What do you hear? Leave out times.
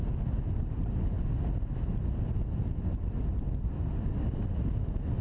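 Steady rumble of wind noise from the airflow rushing over a glider-mounted camera's microphone during hang glider flight.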